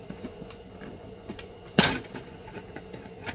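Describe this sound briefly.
Large hinged 3D-printed PLA egg being handled and opened: light plastic taps and clicks.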